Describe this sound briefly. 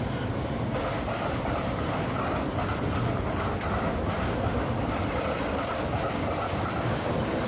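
Electric trams rolling along street rails among car traffic: a steady rumble of wheels and motors on the track.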